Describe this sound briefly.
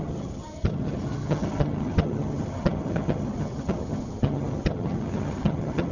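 Fireworks aerial shells bursting.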